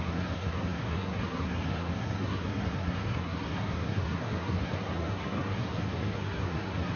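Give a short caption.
Steady rush of engine and airflow noise inside a Boeing airliner in flight, a deep, even drone with a hiss above it.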